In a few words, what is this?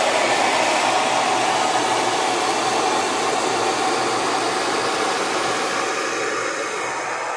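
hair dryer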